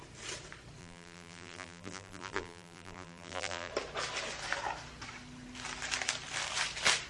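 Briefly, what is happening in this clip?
Tissue paper rustling and crinkling as a cardboard gift box is opened and handled, with light taps and scrapes of the box.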